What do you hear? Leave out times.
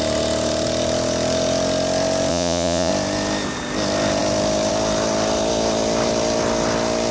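49cc four-stroke motorized bicycle engine running steadily.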